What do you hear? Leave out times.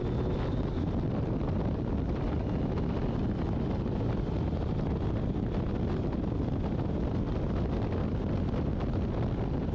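2001 Kawasaki ZRX1200R's carbureted inline-four engine accelerating.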